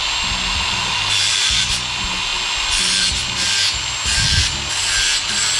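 Cordless angle grinder spinning up and cutting through chicken wire. A steady high whine comes from the disc, with rasping surges about twice a second as it bites through the wire strands.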